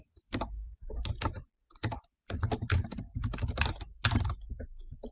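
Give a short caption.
Computer keyboard typing in quick runs of keystrokes.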